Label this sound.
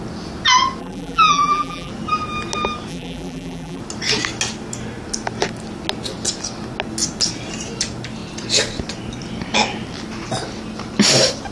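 dog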